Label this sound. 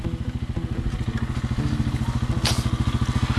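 ATV engine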